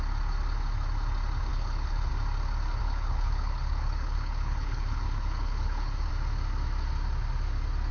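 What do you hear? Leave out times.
Loud, steady engine and machinery noise in the cargo hold of a C-17 Globemaster III as a heavy military truck drives out down the rear ramp.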